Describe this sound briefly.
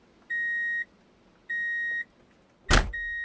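Car alarm beeping.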